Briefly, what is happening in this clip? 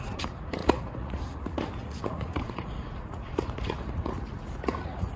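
Tennis rally on a hard court: a serve struck close by opens it, the loudest hit.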